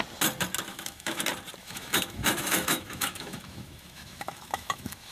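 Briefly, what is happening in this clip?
Wood fire crackling and popping inside a small box wood stove with a glass door, mixed with light metal clinks of fire tongs at the stove's door latch.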